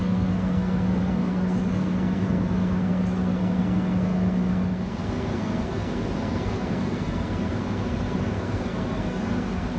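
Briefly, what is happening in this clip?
Steady mechanical room hum with a low droning tone over an even rumble, like refrigeration and ventilation machinery.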